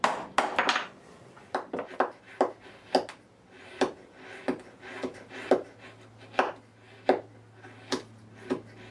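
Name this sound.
hammer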